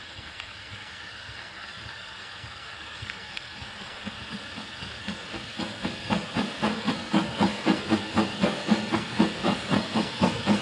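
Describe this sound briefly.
Southern Railway Q class 0-6-0 steam locomotive No. 30541 working towards the listener, its exhaust beats coming steadily and growing louder as it nears, over a hiss of steam.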